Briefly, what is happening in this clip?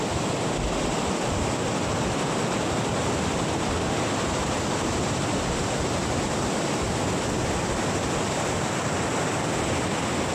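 Steady rush of ocean surf, mixed with wind blowing on the microphone.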